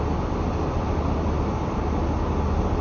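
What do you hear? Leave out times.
Steady road noise of a car driving at highway speed: a constant low drone of tyres and engine with no changes.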